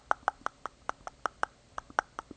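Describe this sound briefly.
Light, irregular clicking from a MacBook Pro laptop's keyboard and trackpad as it is used.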